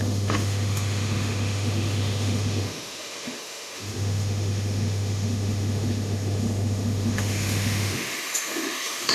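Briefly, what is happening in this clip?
Masala and oil sizzling in an aluminium pressure cooker as raw mutton pieces are added.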